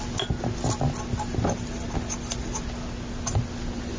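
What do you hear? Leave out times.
Small scraping and clicking of a hand tool on the corroded metal pins of a 6C33 power tube as the pins are cleaned, with scattered light ticks.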